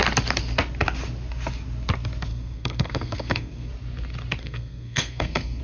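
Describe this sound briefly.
A paper bag being handled by hand, its paper crinkling and crackling.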